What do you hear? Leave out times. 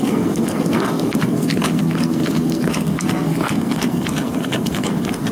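A dog chewing and gnawing on raw pork skin held close to the microphone: wet mouth sounds with many small, irregular clicks of teeth.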